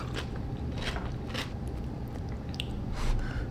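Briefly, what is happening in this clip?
Close-up mukbang eating sounds: wet chewing, lip smacks and crunchy bites of raw cucumber and spicy noodles, coming irregularly over a steady low hum.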